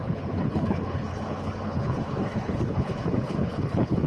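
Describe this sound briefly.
Bus's diesel engine running under way.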